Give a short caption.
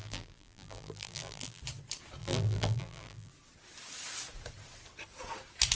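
A cardboard box of 2013 Panini Elite basketball cards being handled and opened by hand on a desk.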